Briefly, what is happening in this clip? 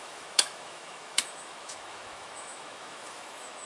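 Rib chopper blade chopping through a hog carcass's ribs beside the backbone.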